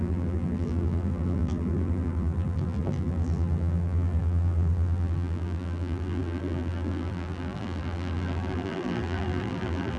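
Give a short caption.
Double-decker bus engine running on the move, a steady low drone.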